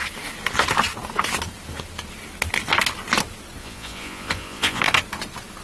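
Pages of a paperback picture book being opened and turned by hand: several short, quiet paper rustles and flaps.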